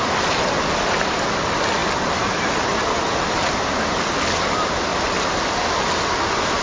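Ocean waves breaking and washing ashore: a steady rushing noise with no lull.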